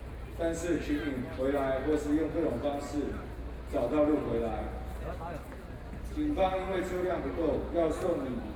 Executive Yuan, Taiwan - Occupied Executive Yuan
Protest, University students gathered to protest the government, Occupied Executive Yuan
Binaural recordings
Zhongzheng District, Taipei City, Taiwan, March 2014